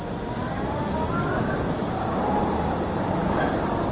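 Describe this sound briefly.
Loud, steady rumble of heavy machinery, with faint whining tones that rise and fall.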